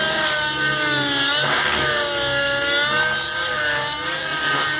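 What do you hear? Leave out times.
Nitro-powered RC helicopter in flight: a high engine and rotor whine that wavers up and down in pitch as it manoeuvres and passes.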